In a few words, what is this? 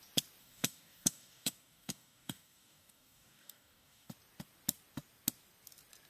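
machete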